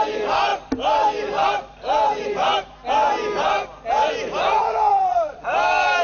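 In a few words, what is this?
crowd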